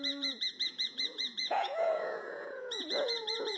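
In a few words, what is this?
cockatiel and dog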